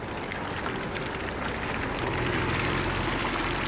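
A car driving on a wet road: tyres hissing and crackling on wet tarmac over a low engine hum, growing slightly louder toward the middle.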